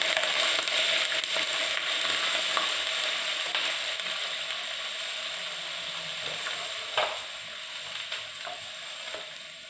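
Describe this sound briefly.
Hot liquid with cardamom pods poured onto browned vermicelli in a metal pot, sizzling and hissing.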